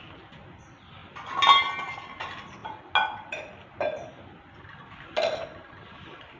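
Stainless steel utensils clinking as they are handled: small steel cups and a ladle knocking against steel pots. About five ringing clinks, the loudest about one and a half seconds in.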